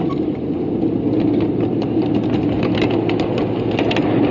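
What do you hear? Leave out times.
Ride-on miniature train running along its track.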